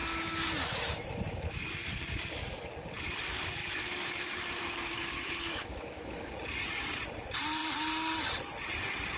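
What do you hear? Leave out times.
HuiNa 1593 radio-controlled model excavator's electric motors and gearboxes whirring in short runs that start and stop again and again as the cab swings round and the boom and arm move.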